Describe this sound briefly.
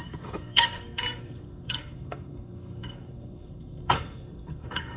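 Rice being dished from a pot into a ceramic bowl.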